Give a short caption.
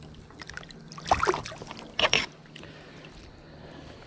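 Shallow creek water splashing and sloshing in a string of short, irregular splashes as a landed trout is held and released by hand at the surface.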